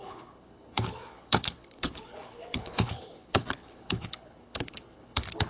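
Typing on a computer keyboard: irregular key clicks, a few at a time with short pauses between.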